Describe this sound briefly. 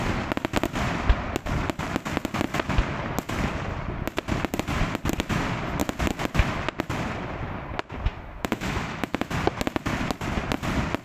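Daytime fireworks display: a dense, continuous barrage of rapid bangs and crackles from exploding shells and firecrackers.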